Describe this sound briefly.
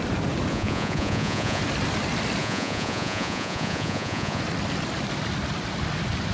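Ocean surf and seawater washing over a boulder seawall and flowing across a flooded street during a high tide.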